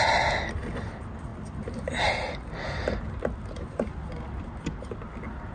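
A person's heavy exhale, a loud sigh, then two quieter breaths about two and three seconds later, with faint scattered clicks and taps between them.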